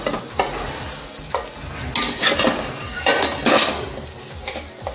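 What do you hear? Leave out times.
Metal spatula scraping and knocking against a metal pan in irregular strokes, scooping chopped chicken kothu parotta out of the pan onto a plate.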